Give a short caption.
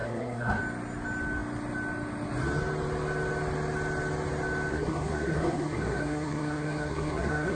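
Marine travel lift's engine running while it hoists a boat.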